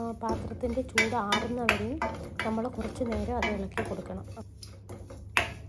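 A woman talking, with a spatula clinking and scraping against a stainless steel kadai as spice powder is stirred into oil. A few sharp metal clinks stand out, the loudest near the end.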